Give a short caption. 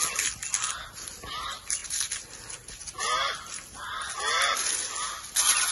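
Cheetahs chirping.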